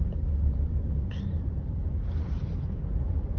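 Steady low road rumble inside the cabin of a moving car, picked up by a phone's microphone, with a brief faint sound about a second in.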